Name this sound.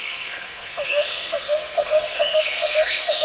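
birds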